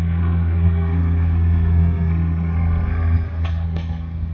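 Aircraft engine noise: a steady low drone that drops off after about three and a half seconds.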